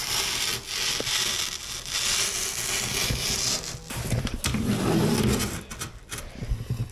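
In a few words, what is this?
utility knife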